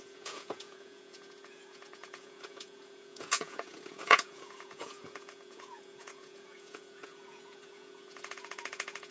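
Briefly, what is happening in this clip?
Graphite pencil scratching on paper in short, scattered strokes, with a few sharp taps and clicks and a steady hum underneath.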